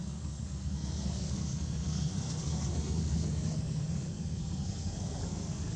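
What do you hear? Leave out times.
A motor vehicle running close by.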